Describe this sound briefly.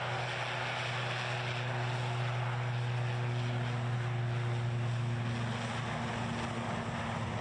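Airliner engines running loud and steady, a dense rush over a low hum.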